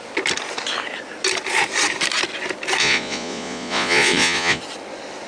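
Freight cars rolling past on the track: a run of irregular clicks, creaks and scrapes from the moving cars, with one sharp bang about four and a half seconds in.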